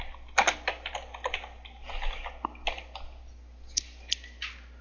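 Typing on a computer keyboard: a run of quick, uneven key clicks that stops near the end.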